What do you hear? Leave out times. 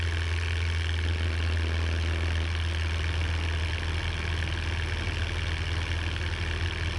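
Just Aircraft SuperSTOL's engine and propeller at takeoff and climb: a loud, steady low drone with wind noise rushing over the strut-mounted camera.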